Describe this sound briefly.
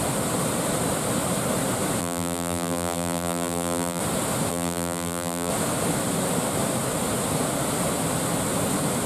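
Sakura Falls pouring: a steady, unbroken rush of white water.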